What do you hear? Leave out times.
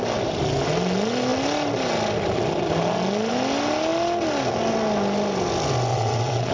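Full-size demolition derby car's engine, heard right at its open exhaust stacks through the hood, revving hard and repeatedly in long rising and falling sweeps.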